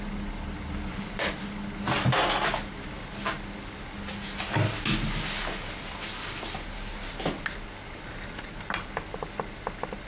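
Scattered handling knocks and clicks from the camera being moved and adjusted: two loud knocks about one to two seconds in, a few more around the middle, then a quick run of small ticks near the end as the view swings to the spider.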